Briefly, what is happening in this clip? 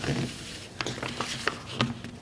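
A sheet of coloured paper being folded and creased by hand: rustling and sliding as it is handled, with sharp crackles as the folds are pressed flat.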